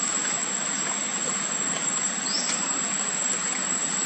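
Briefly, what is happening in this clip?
Steady high-pitched insect drone over outdoor background noise, with faint short chirps and a few sharp clicks scattered through.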